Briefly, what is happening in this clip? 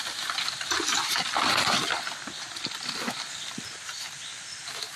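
Rustling and crackling of large palm fronds and dry leaf litter as fronds are handled and set down on the forest floor, with light footsteps in the leaves.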